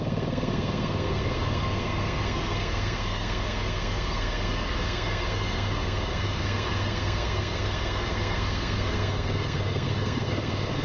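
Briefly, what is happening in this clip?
Tour helicopter in flight, heard from inside the cabin: a loud, steady drone of rotor and turbine with a strong low hum.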